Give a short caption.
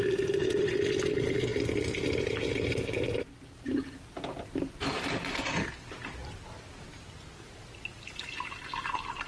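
Hot water poured from a glass kettle into a glass teapot with a mesh infuser.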